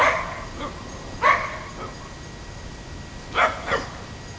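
Small dog barking at a deer across a wire fence: about six short, sharp barks, irregularly spaced, some in quick pairs.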